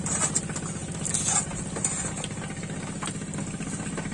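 A small engine running steadily with an even, fast pulse, with a few light clicks and taps over it.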